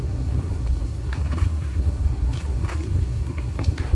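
A person quietly chewing a cherry cola Oreo whose filling holds popping candy, with faint, scattered crunches and crackles from about a second in.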